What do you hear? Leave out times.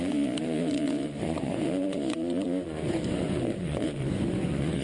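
Motocross bike engine heard up close from the bike itself, revving up and down over and over as the rider accelerates, shifts and backs off through the turns.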